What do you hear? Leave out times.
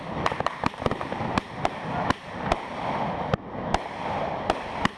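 Fireworks going off in rapid succession.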